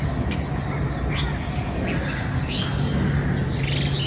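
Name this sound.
bird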